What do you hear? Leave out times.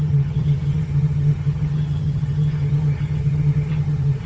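Stadler GTW diesel-electric multiple unit running along the line: a steady low rumble of its engine and wheels on the rails.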